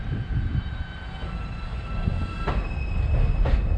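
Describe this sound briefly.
R142-family subway train pulling out. Its propulsion motors whine in stepped tones.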